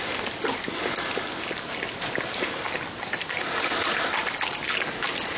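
Dachshund mother licking a newborn puppy still in its birth sac: faint, irregular wet licks and tongue smacks.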